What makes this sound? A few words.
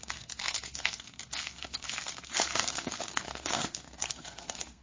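card pack wrapper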